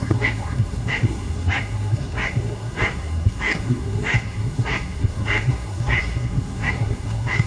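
A duck quacking over and over in an even series, about one and a half quacks a second.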